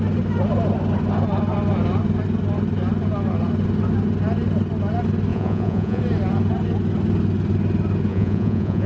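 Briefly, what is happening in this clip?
Small petrol engines of Autopia ride cars idling in a steady low hum.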